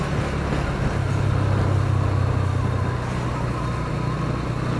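Motorcycle engine running steadily while riding, with road and wind noise; the low engine hum grows stronger about a second in.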